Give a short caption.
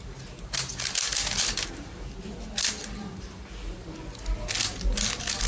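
Plastic stickerless 3x3 speed cube being turned by hand.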